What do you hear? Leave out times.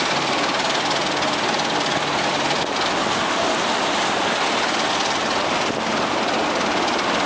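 Tugboat working close alongside a barge: a steady rush of propeller wash churning the water, with the boat's engine running underneath.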